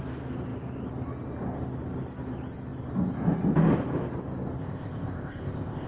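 Steady low hum and rumble of railway platform ambience, with a short louder burst of rough noise about three seconds in.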